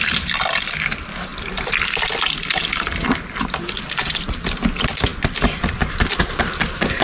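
Thick buttermilk and curds dripping and spattering from the neck of a hanging bag into a full aluminium pot of buttermilk. The drips come more often and more regularly in the second half, about three a second.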